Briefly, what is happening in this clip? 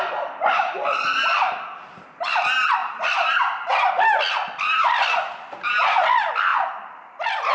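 A group of chimpanzees calling loudly, several voices overlapping in a long run of repeated high calls.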